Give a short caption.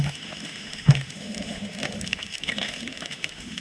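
Water sloshing and bubbling as picked up by a GoPro camera in the water while snorkeling.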